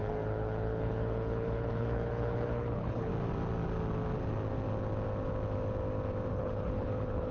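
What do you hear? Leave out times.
Yamaha R7's 689 cc parallel-twin engine through a TOCE full-system exhaust, running under way at a fairly steady speed.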